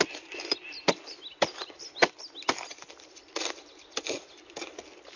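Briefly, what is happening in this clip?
Camp axe-shovel tool being handled.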